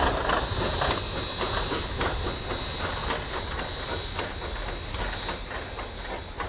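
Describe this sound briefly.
Narrow-gauge steam locomotives hissing.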